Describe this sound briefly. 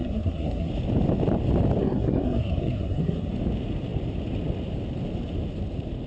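Heavy wind buffeting and road rumble on a small action-camera microphone during a ride along a snow-dusted dirt road.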